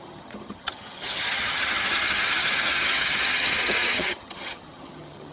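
Black and Decker cordless drill running for about three seconds, driving a screw, with a few clicks before it starts and as it stops.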